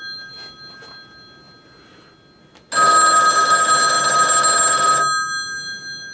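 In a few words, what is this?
telephone bell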